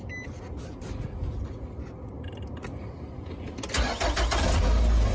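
A 2005 Nissan Altima's 2.5-litre four-cylinder engine starts: the starter cranks about four seconds in, the engine catches and flares up briefly, then settles to idle. A short beep sounds near the start, with small clicks before the engine turns over.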